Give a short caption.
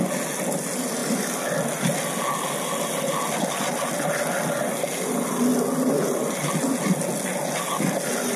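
Garden hose spraying a jet of water onto a chrome truck wheel and tyre, rinsing off foamed wheel cleaner, with water splashing down onto gravel.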